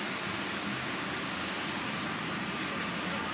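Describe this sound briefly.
Steady background noise of road traffic, an even rumble with no distinct events.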